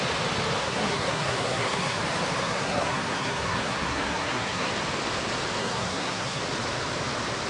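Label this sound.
waterfall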